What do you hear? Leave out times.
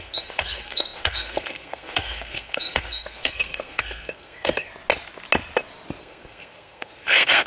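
Hand tools working wood.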